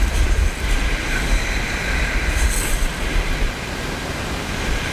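Wind buffeting the microphone with a heavy, uneven rumble that eases a little past the middle, over surf on a shingle beach, as a multiplier reel is wound in on a hooked fish.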